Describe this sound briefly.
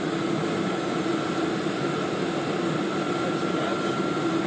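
Steady jet cabin noise of a KLM Boeing 747 on approach, heard from inside the passenger cabin: the wing-mounted GE turbofan engines running with a thin steady whine over the rush of air.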